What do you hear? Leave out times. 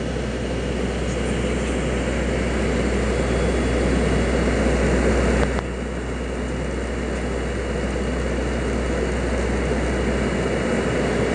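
Cabin noise inside an ATR 72-200 turboprop airliner on its descent to land: a steady drone of its Pratt & Whitney PW124 turboprops and propellers over rushing airflow, with a strong low propeller hum underneath.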